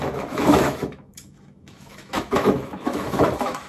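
Rustling and scraping of a cardboard box and the packaged items inside as a hand rummages through it, in two bursts: one in the first second and a longer one from a little past the middle.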